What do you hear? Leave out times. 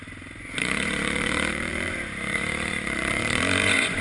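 Dirt bike engine revving up and down while being ridden over a rough trail, heard from the rider's helmet.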